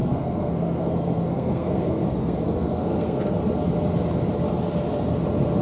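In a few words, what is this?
engine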